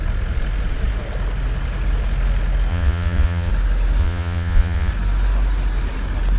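Toyota Land Cruiser 70-series troop carrier's engine running at low revs, a steady low rumble, as the vehicle creeps slowly down a steep bank into a creek crossing.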